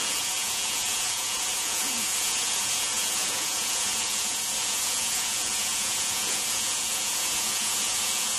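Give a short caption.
Steam locomotive letting off steam: a steady, loud hiss that holds without a break.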